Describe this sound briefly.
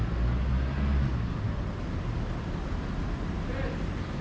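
Road traffic and people talking at a covered airport curbside: vehicles idling and passing under a concrete overpass, with voices in the background.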